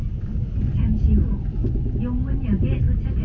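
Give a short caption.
Steady low rumble of a Mugunghwa passenger train running at about 140 km/h, heard from inside the carriage.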